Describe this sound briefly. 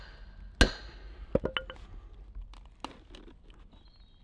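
Mallet striking the back of a froe, driving it down through a log to split off a wooden roof shingle: about eight sharp knocks, each with a brief ring from the steel blade.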